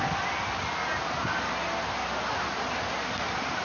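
Open-air ambience with a steady rush of wind and faint short calls. A sharp click comes just after the start and another near the end.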